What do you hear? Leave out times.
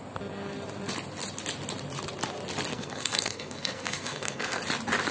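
Plastic courier mailer bag crinkling and crackling as it is handled and cut open with scissors.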